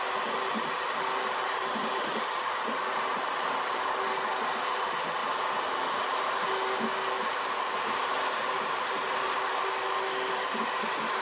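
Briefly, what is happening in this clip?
CNC router spindle running steadily while its bit engraves letters into plywood: a constant motor and cutting noise, with a tone that comes and goes as the bit moves through the cut.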